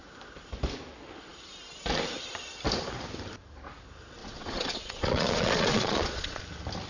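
Mountain bike riding over a dirt and rock trail: tyres rolling and scuffing, with a few sharp knocks and a louder rough rush of tyre noise lasting about a second roughly two-thirds of the way through.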